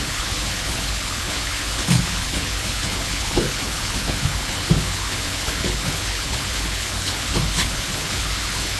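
A knife knocking and tapping on a cutting board about half a dozen times at uneven intervals while a striped beakperch is filleted, over a steady hiss.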